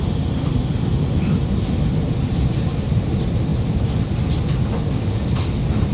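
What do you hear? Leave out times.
Cabin noise inside an Alstom Movia R151 metro car as it slows into a station: a steady low rumble of wheels, running gear and motors.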